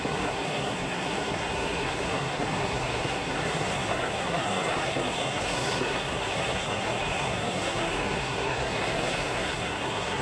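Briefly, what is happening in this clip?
Steady outdoor city ambience: a continuous, even roar with no distinct events standing out.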